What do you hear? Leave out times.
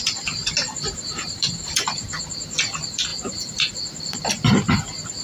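Night insects, crickets by their sound, keeping up a faint, steady pulsing trill. Scattered light clicks and taps of spoons and chopsticks against porcelain bowls come in over it.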